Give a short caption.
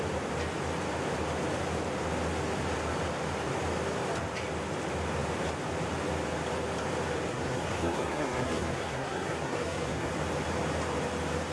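Loud steady rush of forced air with a hum, from the blower that drives air up through the perforated floor of a paddy drying bin.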